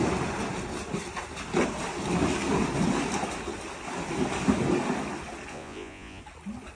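Water splashing and sloshing as water buffaloes plunge into a pond and wade through it, fading over the last couple of seconds.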